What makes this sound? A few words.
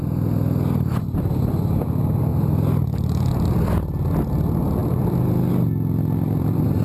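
motorcycle engine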